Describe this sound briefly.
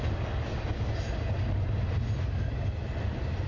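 Intermodal freight train's trailer-carrying flatcars rolling past: a steady low rumble of steel wheels on rail, with scattered clicks and clacks from the wheels.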